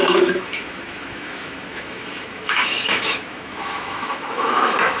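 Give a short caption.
Plates and cutlery being handled and set down on a marble countertop: irregular clinks and knocks.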